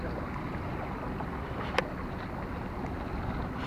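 Steady wind and water noise, with one sharp click about halfway through.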